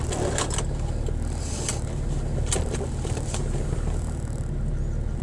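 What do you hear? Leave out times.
Car engine idling, heard from inside the cabin, with scattered sharp clicks and rattles.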